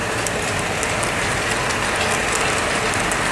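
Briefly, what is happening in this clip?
TT-scale model train running past.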